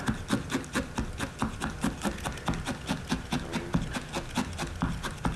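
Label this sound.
felting needle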